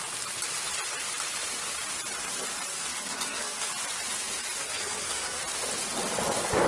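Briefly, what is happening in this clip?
Steady rain with thunder.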